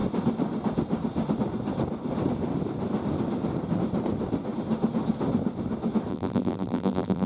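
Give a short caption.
Steam train hauled by a BR Standard Class 4 2-6-4T tank locomotive running steadily along the line, a continuous rumble of wheels on rails heard from the carriage just behind the engine.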